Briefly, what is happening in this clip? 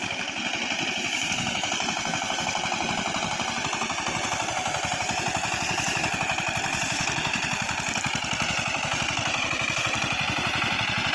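Two-wheel walk-behind power tiller's single-cylinder diesel engine running with a rapid, steady chugging clatter as it is driven through a wet rice paddy.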